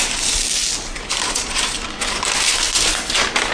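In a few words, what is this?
paper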